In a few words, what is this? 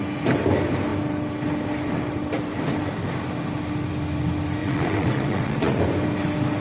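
pipe swaging machine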